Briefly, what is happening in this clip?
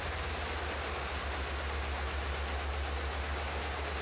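Creek rapids rushing steadily under the low rumble of covered hopper cars rolling across a wooden trestle.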